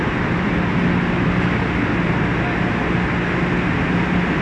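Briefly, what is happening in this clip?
Steady rushing ambience of a high-speed train station platform, with a low hum that comes and goes.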